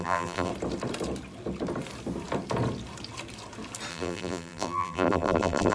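Whisk stirring milk into a thick butter-and-flour roux in a pan, clicking and scraping against the pan with a wet sloshing. Near the end there is a short stretch of faster, louder whisking.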